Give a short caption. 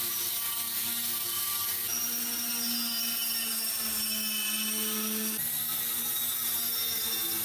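A small power tool running steadily, with a motor whine over a grinding rasp.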